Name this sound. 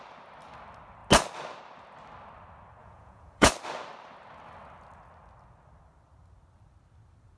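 pistol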